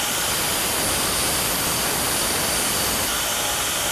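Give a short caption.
Power grinder grinding the chipped edges off a hardened steel farrier's fuller, removing the chips from its striking surface.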